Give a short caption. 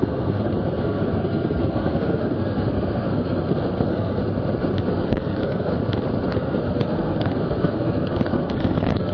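Wind rushing over the microphone of a camera on a road bike coasting downhill at about 50 mph: a loud, steady, dense rush with a faint thin whine running through it.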